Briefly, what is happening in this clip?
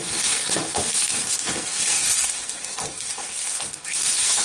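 Dry cut sugarcane stalks and leaf trash crackling and snapping in dense, irregular bursts as the cane is handled and trodden.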